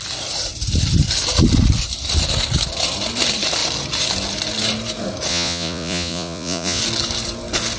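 Aluminium foil crinkling and crackling as it is scrunched by hand around a sweet potato, with a few low thuds of handling about one and a half seconds in.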